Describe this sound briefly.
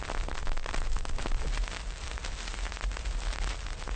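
Hands rubbing and handling the white faux-fur cover of a homemade binaural microphone, heard right at the mic as a dense scratchy rustle over a low handling rumble.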